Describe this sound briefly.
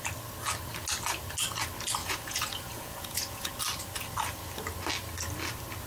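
A person biting into a crunchy pickle and chewing it with mouth close to the microphone.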